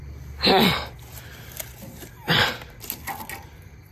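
A person's voice making two short breathy, wordless vocal sounds, the first under a second in and the second about two and a half seconds in, each falling in pitch. A few faint clicks follow over a low steady hum.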